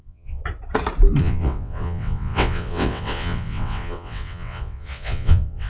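Quick run of small clicks and rustles from hands at work at a table, starting about half a second in.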